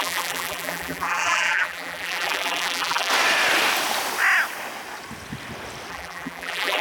Soundscapes > Nature
📍 Swinoujscie Beach, Poland 🔊 Hooded Crow Foraging & Baltic Sea Waves (noisy)
🎙️ Details: A unique recording of a solitary hooded crow foraging on the Baltic shoreline captured in Swinoujscie, Poland. The natural beach ambience blends beautifully with subtle bird sounds as the crow searches for food among the sand and shells, before suddenly taking flight over the ocean waves, leaving only the peaceful sounds of the seaside.
baltic, bird, crow, foraging, hooded, sea, seaside, waves, wind